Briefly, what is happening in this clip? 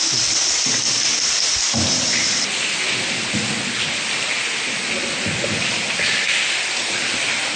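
Steady, rain-like hiss of water echoing through a river cave.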